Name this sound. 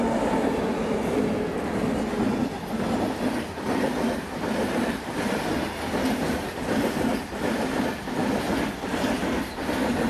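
freight train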